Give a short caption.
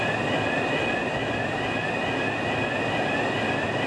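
Automated overhead crane carrying a 10.5-tonne autoclave door, running steadily in a large echoing hall. Over the machinery noise sit several steady high tones with a fast warble.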